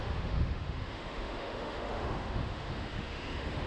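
Ocean surf washing and breaking over the rocks at the shoreline, with wind buffeting the microphone.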